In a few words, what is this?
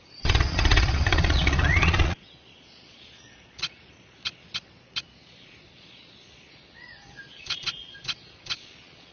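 clay balls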